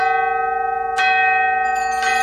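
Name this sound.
clock chime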